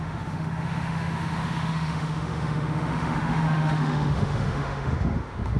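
Cars passing on a road: tyre and engine noise swells as a car goes by, peaking about two and a half to three and a half seconds in and then fading. Irregular low rumbles come in near the end.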